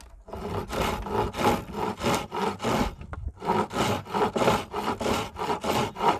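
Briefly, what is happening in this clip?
Hand sawing through old, dry, very hard Osage orange with a coarse-toothed carbide pruning blade made for a reciprocating saw, fitted in a homemade handle.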